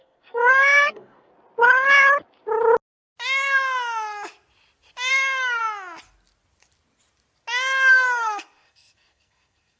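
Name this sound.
cat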